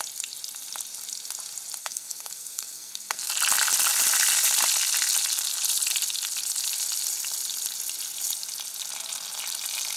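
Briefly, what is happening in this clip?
Whole green chillies and cumin seeds sizzling in hot oil in a kadhai.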